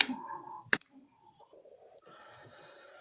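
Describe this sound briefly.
A call microphone cutting in from dead silence.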